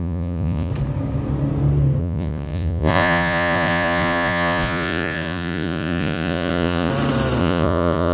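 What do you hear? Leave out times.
Small single-cylinder two-stroke .28 nitro glow engine in an RC buggy, running on 16% nitro fuel. The pitch swings up and down several times as the throttle is blipped with the wheels off the ground.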